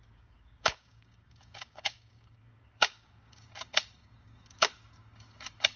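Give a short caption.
Spring airsoft Uzi firing single shots at clay pigeons.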